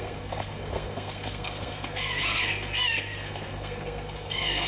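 High-pitched animal calls: two bouts of wavering cries about two seconds apart, over a steady low hum.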